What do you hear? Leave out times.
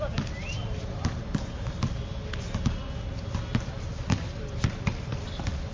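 A basketball bouncing on a hard outdoor court in irregular thuds, with players' scattered voices and calls. A steady faint hum runs underneath.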